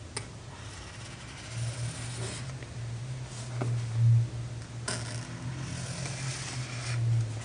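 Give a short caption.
Smartphone box packaging being opened by hand. Scattered clicks and soft rustling come first.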